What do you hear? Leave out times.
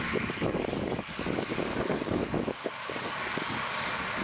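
Diesel engines of a New Holland self-propelled forage harvester and a Deutz-Fahr tractor pulling a silage trailer, running steadily under load while chopping grass for silage. The sound is a continuous drone with a hiss over it.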